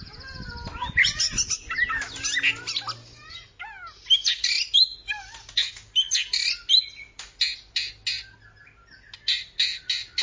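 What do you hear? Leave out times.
White-rumped shama singing in phrases of varied whistles, gliding notes and fast trills, with rapid-fire runs of sharp repeated notes, broken by short pauses between phrases.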